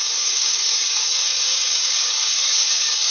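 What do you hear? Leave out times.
Angle grinder with a chainsaw attachment running steadily with no load at its lowest speed setting, the chain spinning freely in the air, not yet oiled.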